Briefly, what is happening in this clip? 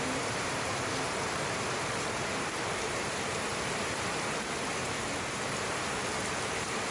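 Heavy rain pouring steadily onto corrugated tin roofs and running off the eaves, an even loud hiss.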